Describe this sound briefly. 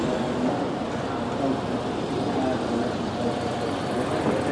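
Steady city street traffic noise.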